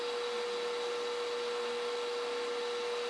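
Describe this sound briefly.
A steady, faint single-pitched hum over a light hiss.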